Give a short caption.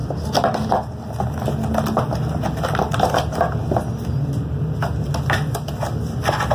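A kitten pawing at a ball inside a corrugated cardboard scratcher: irregular taps, clicks and scratches.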